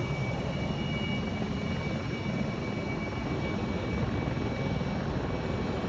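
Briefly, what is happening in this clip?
F-22 Raptor's twin F119 turbofan engines running at taxi power.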